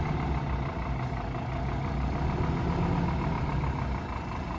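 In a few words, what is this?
truck engine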